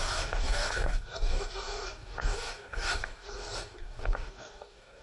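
Sur-Ron electric dirt bike ridden on a bumpy forest trail: the electric motor whines, the pitch wavering as the throttle changes, then a string of sharp knocks and rattles from the bike over about three seconds as it goes over roots and bumps, with a low rumble underneath.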